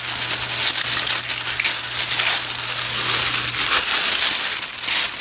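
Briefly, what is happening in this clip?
Tissue paper crinkling and rustling as it is handled and pulled back.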